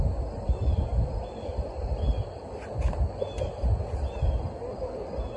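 Outdoor ambience: a bird repeating a short arched call over and over, about once a second, over a steady low rumble.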